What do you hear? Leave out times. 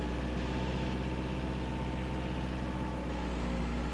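Compact TYM tractor's diesel engine starting.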